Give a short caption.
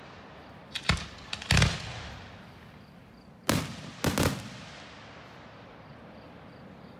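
Aerial fireworks exploding one after another: sharp booms at irregular intervals, often in quick pairs, each trailing off in a rolling echo.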